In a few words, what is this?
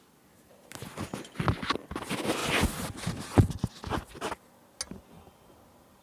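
footsteps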